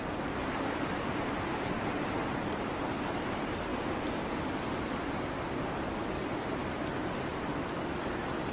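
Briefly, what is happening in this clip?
Steady winter-storm ambience: an even, rain-like rushing hiss with faint scattered ticks.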